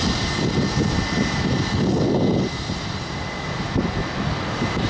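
Airbus A321-231 airliner's IAE V2500 turbofan engines running: a heavy, fluctuating low rumble with a steady high whine on top.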